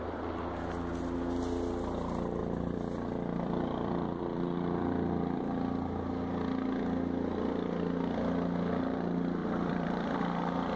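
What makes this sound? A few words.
helicopter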